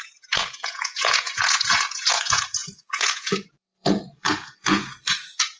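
Hands squeezing and poking clear sequin-filled slime: a quick run of sticky crackles and clicks, then five separate pops about a second and a half from the end, evenly spaced.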